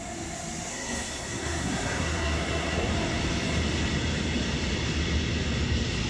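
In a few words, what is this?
freight train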